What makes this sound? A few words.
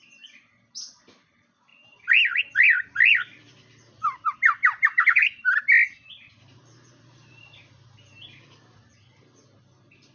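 shama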